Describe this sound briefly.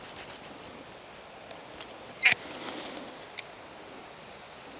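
Grass rolled and rubbed between the palms, a faint steady rustling, crushing the blades until the cell walls break so the sap can be pressed out.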